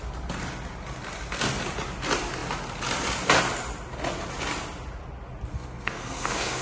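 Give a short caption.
Plastic snack packet crinkling and rustling in the hands as it is torn open and handled, in irregular bouts.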